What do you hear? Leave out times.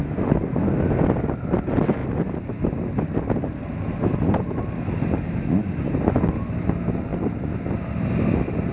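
Wind buffeting the microphone on a moving motorcycle, over the steady rumble of motorcycle engines riding in a group, with faint engine tones rising and falling.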